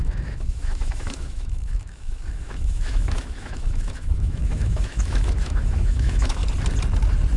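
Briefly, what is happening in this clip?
Pivot Mach 6 aluminium mountain bike descending a dry, rocky dirt trail at speed: heavy wind buffeting on the camera microphone under tyres rolling over dirt and rock, with a running clatter of clicks and knocks from the bike.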